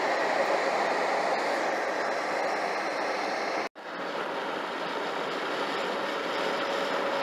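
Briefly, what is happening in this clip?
Steady road and tyre noise inside a car cruising at highway speed.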